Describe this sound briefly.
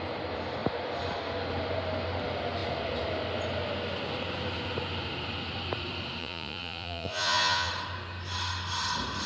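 Nagoya subway 3050 series train arriving at an underground station: a rumble that grows as it comes out of the tunnel, with its inverter motor whine falling in pitch as it slows.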